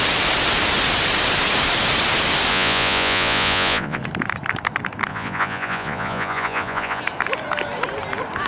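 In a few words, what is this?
static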